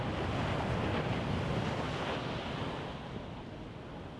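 Ocean surf on a sandy beach: a wave breaks and washes in, swelling louder over the first two seconds and easing off after about three. Wind buffets the microphone throughout.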